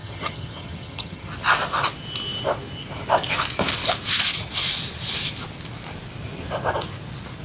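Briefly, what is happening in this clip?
Pen scratching on paper in short, irregular strokes with occasional light taps.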